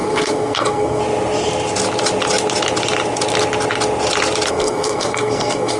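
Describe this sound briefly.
A metal spoon scraping the gills out of portobello mushroom caps.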